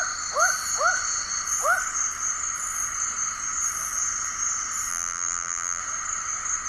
Frog Forest
This was recorded in 2009 in a forest near Mulu in Sarawak, Malaysia on the island often referred to as Borneo.
Ambience, Borneo, Forest, Frogs, Insects, Malaysia, Mulu, Night, Rain, Tropical